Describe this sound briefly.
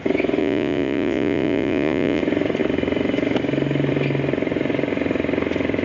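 A motor running with a steady drone.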